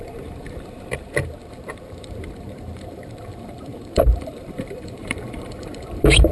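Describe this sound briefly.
Muffled underwater sound picked up by a camera in a waterproof housing: a faint low wash of water, broken by about six sharp knocks and clicks.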